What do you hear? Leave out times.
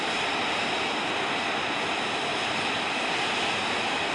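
F-35C Lightning II's single Pratt & Whitney F135 turbofan running on the ground, a loud, unchanging jet noise with a constant high whine.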